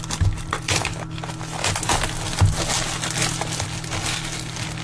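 Plastic shrink-wrap crinkling and tearing as it is pulled off a cardboard trading-card booster box, with scattered crackles and a few sharper snaps in the first couple of seconds.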